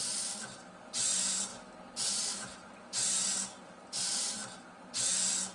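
Two hobby servos in a Meccano robot arm driving back and forth between their programmed limits. Each move is a half-second burst of buzzing gear noise, and the moves repeat about once a second.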